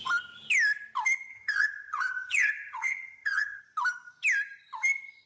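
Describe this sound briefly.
Straw-headed bulbul (cucak rowo) recording.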